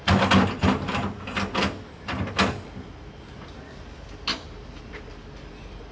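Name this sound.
trailer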